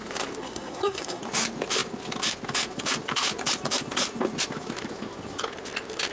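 Scattered light clicks and taps of a hex key working the small metal screws of an electric scooter's deck, and of loose screws being set down on a wooden bench, at irregular intervals.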